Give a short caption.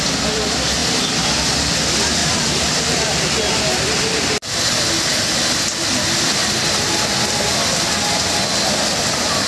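Steady noise of traffic on a flooded, rain-soaked road: tyres hissing and splashing through standing water and vehicle engines running, broken by a few brief dropouts.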